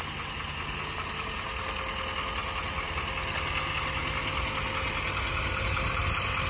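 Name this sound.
diesel engine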